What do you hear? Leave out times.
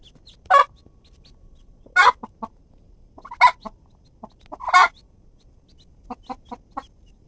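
Hen clucking as her chicks feed.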